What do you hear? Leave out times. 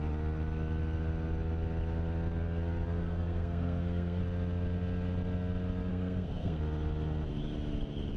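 Yamaha WR155's single-cylinder four-stroke engine through a GP7 Max 4.1 aftermarket exhaust, pulling hard under full acceleration. Its pitch climbs in each gear and drops sharply at each of three upshifts, with wind rush over it.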